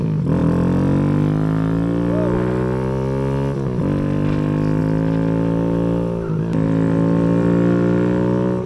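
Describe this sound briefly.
Kawasaki Z125 Pro's single-cylinder engine through its new aftermarket exhaust, pulling through the gears.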